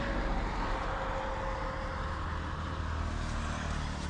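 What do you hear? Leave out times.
Road traffic with a steady low rumble.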